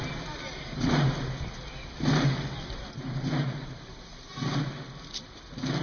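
Processional drum beating slowly and evenly, one dull stroke about every second and a quarter, over a murmuring crowd.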